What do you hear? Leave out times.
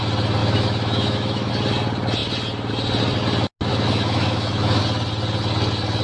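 Engine-driven mobile circular sawmill ripping an acacia log lengthwise.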